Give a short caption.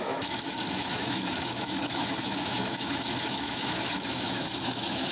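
Drum-type paddy thresher running steadily, its spinning drum whirring and rattling as bundles of rice stalks are held against it and the grain is stripped off.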